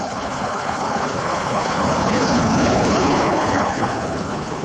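A vehicle passing by, its noise swelling to a peak about two and a half seconds in and then fading away.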